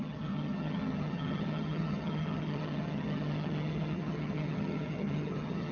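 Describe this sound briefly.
A steady mechanical drone.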